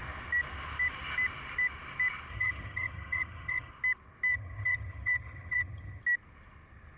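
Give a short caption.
Paraglider variometer beeping.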